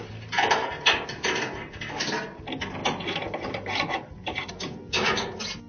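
Metal coil springs being unhooked from a Whirlpool dryer's lower front frame: a series of sharp metallic clicks and rattles.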